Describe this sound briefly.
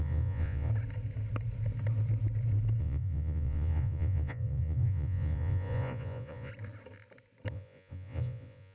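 A loud, steady low rumble of wind and road vibration on a handlebar-mounted GoPro Hero 2 while cycling on wet streets.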